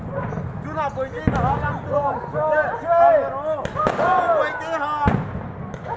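Aerial fireworks bursting over a crowd, with about three sharp bangs spread through the few seconds, over the continuous chatter of many onlookers.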